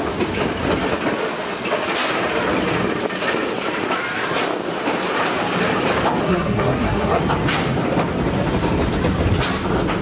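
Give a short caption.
A railway carriage rolling along the track: a steady rumble, with sharp clacks scattered at uneven intervals as the wheels pass over rail joints.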